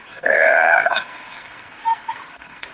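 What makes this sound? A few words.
human voice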